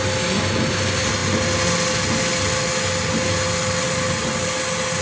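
CNC cutting machine running: a loud, steady hiss with a steady mid-pitched tone underneath.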